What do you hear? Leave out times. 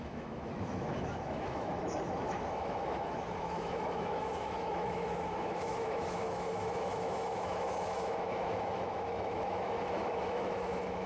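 Running sound of a JR East E235 series Yamanote Line electric train with a Mitsubishi SiC-VVVF inverter.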